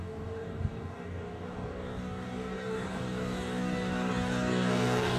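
Road traffic on a street: a steady engine hum of passing cars and a motorcycle, growing louder from about three and a half seconds in as a vehicle comes up the road.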